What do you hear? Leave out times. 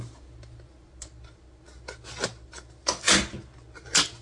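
Hands opening a cardboard box and pulling a drone battery out of its plastic sleeve.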